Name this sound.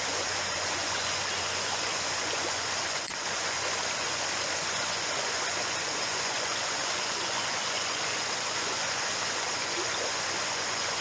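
hiss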